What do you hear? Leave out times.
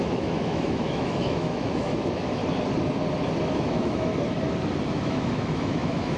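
Montreal Metro MR-63 rubber-tyred train running through a tunnel, heard from inside the car.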